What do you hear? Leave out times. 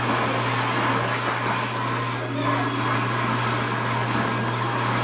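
Build-A-Bear stuffing machine running under its foot pedal, blowing fluff through its tube into a plush toy: a steady, loud blower noise with a low hum underneath.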